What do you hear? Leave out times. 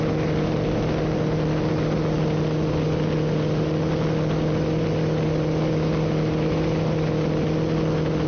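Mercury Pro XS 115 outboard motor driving a boat under way, heard close up: a steady engine note over a constant rushing hiss.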